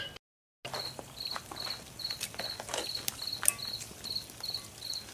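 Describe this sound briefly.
Crickets chirping in a steady, even pulse, with scattered sharp crackles and clicks from a paper-and-kindling fire burning in a brake drum forge.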